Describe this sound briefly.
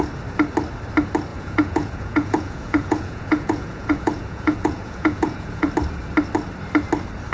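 OI Analytical 9310 online cyanide analyser running mid-cycle.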